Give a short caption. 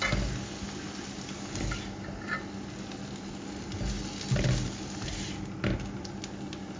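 Silicone spatula scraping scrambled egg across a nonstick wok and into a bowl: soft scrapes and a few light knocks over a faint sizzle from the still-hot pan.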